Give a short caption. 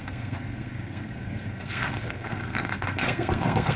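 Pages of a ring-bound photobook being turned by hand: paper rustling and sliding, with a few sharp taps scattered among it.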